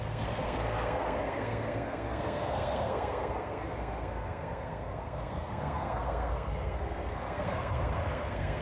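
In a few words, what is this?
outdoor ambience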